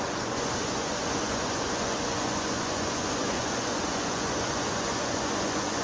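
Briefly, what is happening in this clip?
Electric arc welding on a worn vibrating-screen shaft: the arc hisses and crackles steadily as weld metal is built up on the worn shaft.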